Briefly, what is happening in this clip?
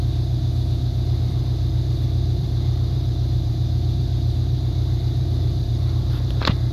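A steady low machine hum.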